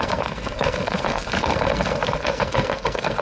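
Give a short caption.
Small folding bicycle being pushed along a rough, uneven path: a dense, irregular clatter of clicks and crunches.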